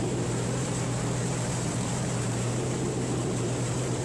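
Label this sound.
race car engine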